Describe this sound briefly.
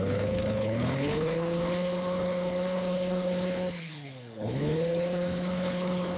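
Echo Kioritz 243 24 cc two-stroke brush cutter engine catching at once and idling.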